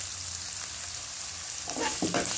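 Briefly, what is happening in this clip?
Carrot and green capsicum strips sizzling in hot oil in a nonstick wok, with a slotted metal spatula scraping against the pan now and then as they are stirred.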